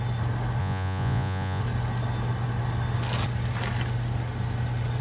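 Steady low hum of a running kitchen appliance, with a faint brief rustle a little past the middle.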